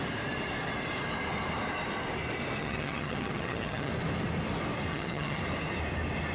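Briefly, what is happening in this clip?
Intermodal freight train's flatcars, loaded with truck trailers and containers, rolling past with a steady rumble of wheels on rail. High-pitched wheel squeal wavers on and off above it.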